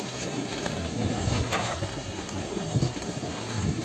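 Footsteps of several people walking on a dirt and gravel path: scattered, irregular crunches and scuffs, with faint distant voices beneath.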